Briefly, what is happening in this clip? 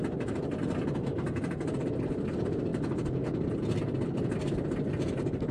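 Roller coaster train being hauled up a chain lift hill: the lift chain runs with a steady rapid clatter of anti-rollback clicks.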